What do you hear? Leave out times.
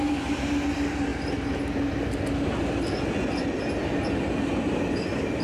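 Steam locomotive whistle sounding a chord of several notes: a long blast, a short one.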